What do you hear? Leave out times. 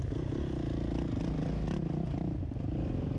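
Off-road dirt bike engines running and revving up and down in low gear over rough ground, with scattered clattering and scraping.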